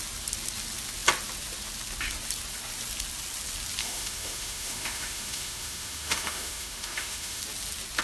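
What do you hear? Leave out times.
Marinated short ribs and sliced steak sizzling steadily on a Blackstone flat-top griddle, with a few sharp clicks of metal tongs on the steel cooking surface.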